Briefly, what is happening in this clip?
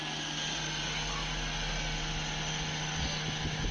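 Steady machine hum with hiss, like a small motor running.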